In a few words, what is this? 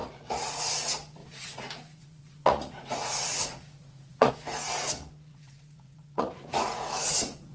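hand plane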